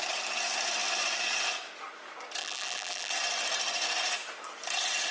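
Square cutter shearing a spinning cedar cylinder on a wood lathe, roughing it down: three steady scraping cutting passes, each about two seconds long with short pauses between, taking about a quarter of the cutter's width at a time.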